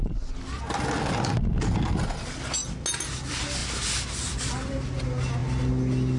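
A shop rag rubbing and wiping against the car's underbody, scratchy at first and then lighter. A steady low hum comes in about two-thirds of the way through.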